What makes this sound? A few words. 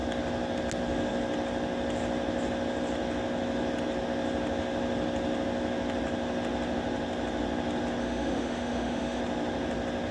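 electrical hum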